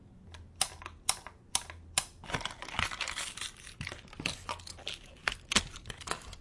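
Hairbands and plastic claw clips being taken off their cardboard packaging cards: paper tearing and crinkling with a run of sharp plastic clicks, denser rustling in the middle and the loudest snap near the end.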